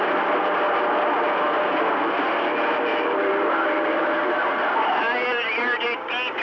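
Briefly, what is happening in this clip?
CB radio receiving on channel 28: several distant stations' voices come through jumbled together in static and cannot be made out. A steady tone runs underneath them.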